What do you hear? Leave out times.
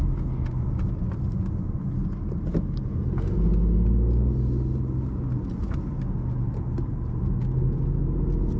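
BMW i8 coupe driving on the road, heard from inside the cabin: a steady low rumble of its small three-cylinder petrol engine and tyre noise while gently gaining speed.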